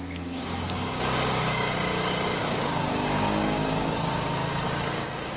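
A motor vehicle's engine running as it passes along the road, swelling about a second in and easing off near the end.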